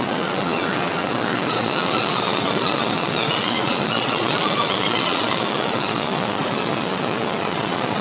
Little Island, Lord Howe Island - Providence Petrels
Mating season for the Providence Petrels on Mount Gower and Mount Lidgbird